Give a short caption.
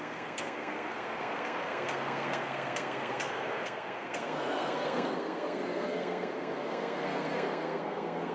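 Steady rumble of heavy vehicle noise.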